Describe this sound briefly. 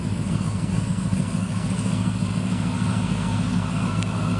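Supercharged custom Chevrolet C10 short bed's engine running as the truck drives off.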